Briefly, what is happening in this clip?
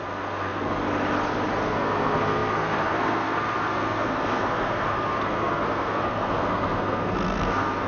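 Mk3 VW Golf GTI 16v's 2.0-litre sixteen-valve four-cylinder engine heard from inside the cabin while driving, over steady road and tyre noise.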